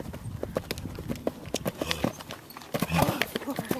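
A horse cantering over dry dirt and grass: a run of hoofbeats on hard ground that grows louder as the horse comes close, loudest about three seconds in.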